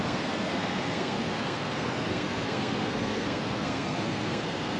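A mountain waterfall and its rapids rushing over boulders: a loud, steady rush of white water with no change in level.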